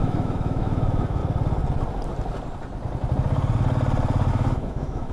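A Royal Enfield Meteor 350's single-cylinder engine running as the bike is ridden at road speed, with a steady low pulsing. It eases briefly about two seconds in, then picks up again.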